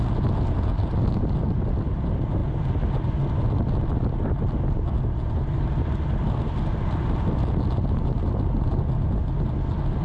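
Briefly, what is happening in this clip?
Steady wind noise buffeting a GoPro microphone on a racing bicycle moving at speed.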